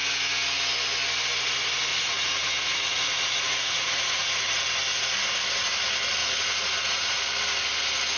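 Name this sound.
angle grinder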